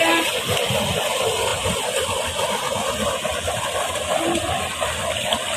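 Water from a small stream rushing and splashing down over rocks in a steady flow.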